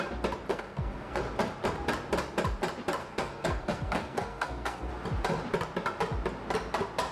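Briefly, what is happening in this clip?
Cake batter of eggs, butter and condensed milk being beaten by hand in a bowl.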